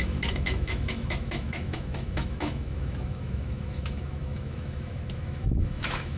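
Yamaha NMAX 155 cam timing chain clicking link by link against the metal as it is drawn up through the cylinder block's chain tunnel: a quick run of a dozen or so sharp clicks over about three seconds. A dull thump comes near the end.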